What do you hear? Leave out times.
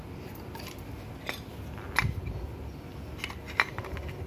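Light clicks and knocks of plumbing parts being handled: a brass gate valve with a threaded PVC adapter and metal pipe tools.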